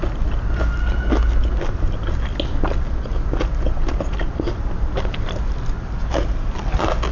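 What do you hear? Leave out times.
Close-up chewing and crunching of crispy fried galunggong (round scad), a string of irregular crisp crunches with a few louder bites.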